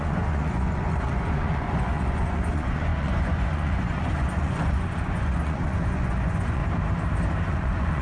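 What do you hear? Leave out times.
Cabin sound of a NABI 42-BRT transit bus cruising at freeway speed: a steady low drone from its Cummins Westport ISL G natural-gas engine and the road.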